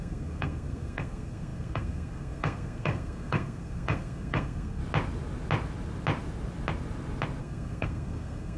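A regular series of about fifteen sharp clicks, a little under two a second, growing louder toward the middle of the run and then fading.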